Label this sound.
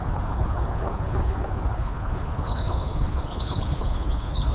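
bird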